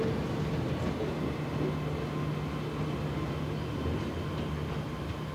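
Hakone Tozan Railway electric train running along the track: a steady low hum that slowly fades as the train pulls away.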